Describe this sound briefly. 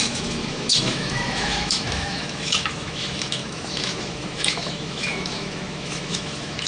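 Eating sounds from a meal of crispy fried fish eaten by hand: scattered sharp crunches, clicks and taps of fingers and food on the plate and paper towel. A few faint drawn-out calls sound in the background, over a steady low hum.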